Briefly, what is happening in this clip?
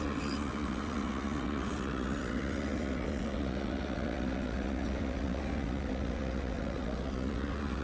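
Caterpillar hydraulic crawler excavator running, its diesel engine working steadily as the machine moves.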